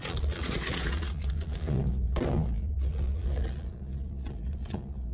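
Hands handling and opening a small cardboard box, the box scraping and rustling, with two sharp knocks about one and a half seconds in, then quieter handling.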